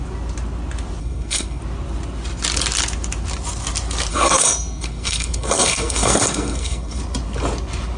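A knife scraping and clinking against a metal pan while grilled bread is cut and lifted, with a sharp metallic clatter near the middle, the loudest sound, as utensils are set down, then more scraping.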